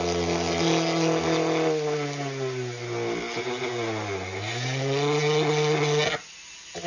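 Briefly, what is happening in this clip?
Handheld electric power tool motor running under load.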